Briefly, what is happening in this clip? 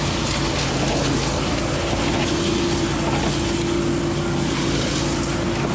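20 hp Billy Goat truck-loader leaf vacuum running steadily at full power, its engine and fan sucking dry leaves through the wide suction hose, with a constant rush of air and leaves over the engine's hum.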